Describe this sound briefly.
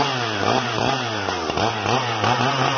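Stihl MS 880 two-stroke chainsaw running with the throttle blipped over and over, the engine climbing and dropping in pitch in quick repeated revs.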